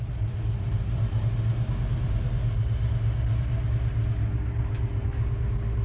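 A car engine idling close by: a steady, deep rumble.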